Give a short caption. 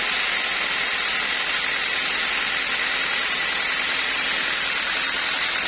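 A band sawmill running steadily while not cutting: an even mechanical whir with a thin high whine over it, unchanging throughout.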